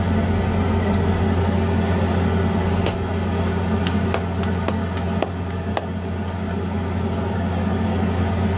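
A steady low mechanical hum runs throughout. Between about three and six seconds in come six or so sharp slaps, as bhatura dough is patted flat between the palms.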